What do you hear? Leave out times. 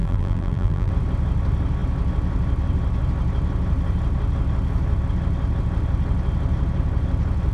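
Vehicle engines idling steadily, heard from inside a car: a low, unchanging drone.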